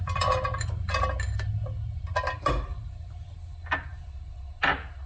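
Chopped red onion tipped from a small glass bowl into a nonstick frying pan, with a sharp clink about halfway through and two fainter knocks near the end, over a steady low hum.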